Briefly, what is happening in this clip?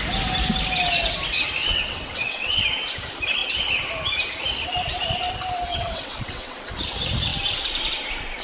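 Wild birds chirping and singing.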